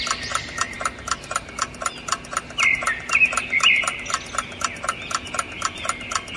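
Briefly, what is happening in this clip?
A clock ticking steadily.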